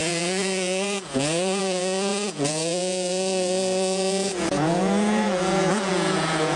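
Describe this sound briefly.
85cc two-stroke motocross bike engines revving hard, the pitch climbing and dropping again and again as the riders open the throttle and shift or back off.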